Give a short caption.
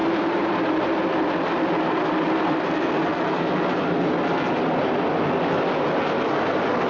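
Several race car engines running together on the track, loud and steady throughout with slowly drifting pitch.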